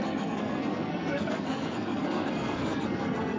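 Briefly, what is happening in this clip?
Jet airliner heard inside the cabin from a window seat.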